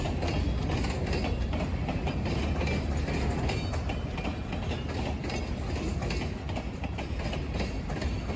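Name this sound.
freight train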